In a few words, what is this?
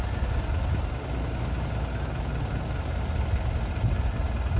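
vehicle engine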